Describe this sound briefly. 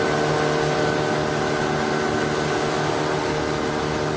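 A motor running at a steady speed: an even, unchanging hum under a hiss.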